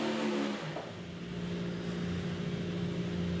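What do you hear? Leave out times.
Jeep 4.6-litre stroker inline-six running on an engine dyno.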